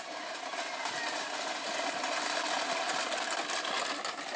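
Toy dump trucks pushed by hand, their wheels rolling and rattling over dry leaves and dirt. The clatter grows louder as they come close, peaking about three to four seconds in, then eases off.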